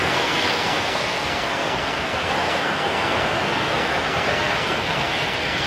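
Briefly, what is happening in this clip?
Steady rushing noise of wind and surf, even throughout with no distinct events.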